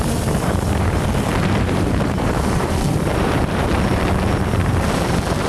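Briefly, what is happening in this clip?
DJI Phantom 2 quadcopter's motors and propellers humming steadily, heard close from the camera on board, the pitch wavering slightly with small speed changes.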